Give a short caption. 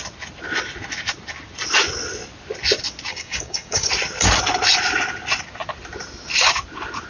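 Paper and card being handled on a work table.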